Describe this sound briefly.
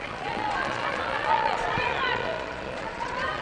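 Women footballers shouting and calling to one another during play, several high voices overlapping and too distant to make out words.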